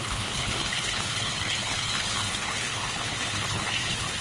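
Steady rushing of hot-spring water pouring from an inlet pipe into a rock pool, with a low steady hum underneath.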